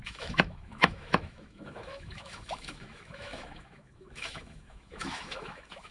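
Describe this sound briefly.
A heavy knife cutting fish bait on a wooden board.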